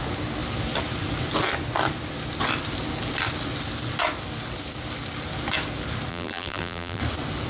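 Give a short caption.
Rice noodles sizzling in a hot pan while being tossed with metal tongs.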